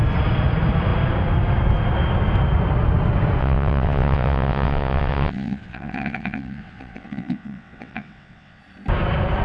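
Steady rumbling jet noise of a C-17 transport aircraft flying past, mixed with wind on the microphone. About five seconds in it cuts to a much quieter stretch with scattered clicks and knocks, and the rumble returns shortly before the end.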